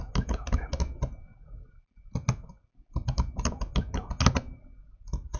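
Computer keyboard typing: a quick run of keystrokes, a pause of about two seconds, a second quick run, then a few single keystrokes.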